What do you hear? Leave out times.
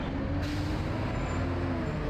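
City bus engine running close by, its pitch rising and falling.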